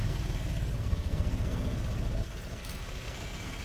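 Auto-rickshaw engine running with a steady low beat, heard from inside the open passenger cabin. About two and a half seconds in, the sound drops a little and has less low rumble.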